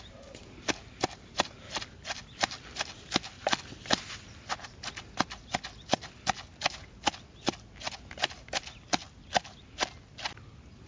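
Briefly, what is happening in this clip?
A knife chopping on a wooden cutting board.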